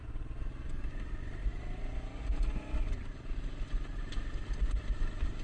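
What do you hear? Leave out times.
Motorcycle engine running while riding over a gravel road.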